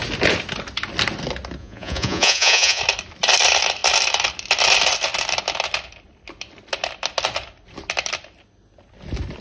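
Dry penne pasta pouring into a plastic mixing bowl on a kitchen scale, a dense rattle of many hard pieces striking the plastic and each other. It thins to scattered clicks, and a few more pieces rattle in near the end.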